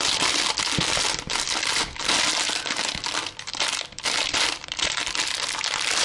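Packaging being handled and crinkled in the hands: irregular crackling and rustling, loud at times.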